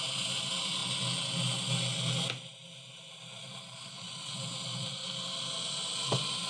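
Steady hiss with a low hum underneath, background noise with no distinct event. It drops suddenly about two and a half seconds in and slowly builds back up.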